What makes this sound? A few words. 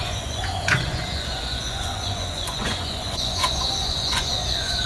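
knife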